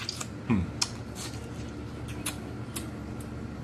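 Wet mouth clicks, lip smacks and sucking of someone eating meat off a neck bone with the fingers, pulling the meat out of the bone's crevices. A short falling hum comes about half a second in.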